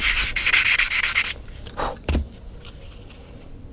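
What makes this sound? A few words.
sanding block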